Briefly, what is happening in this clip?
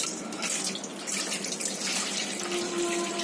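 Milk pouring in a steady stream from a bowl into a stainless-steel mixing bowl, splashing as it fills.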